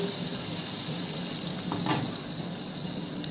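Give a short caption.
Chicken satay skewers sizzling faintly in a grill pan.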